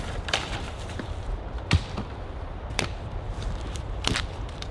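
Dry side branches snapping off a fallen pine trunk by hand: four sharp cracks about a second apart. Wind rumbles on the microphone underneath.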